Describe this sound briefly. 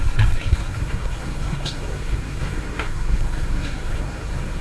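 Tea being poured from a glass French press into a glass mug: a thin stream trickling and dripping into the glass.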